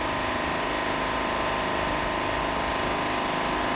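Van engine idling close by: a steady, unchanging mechanical hum.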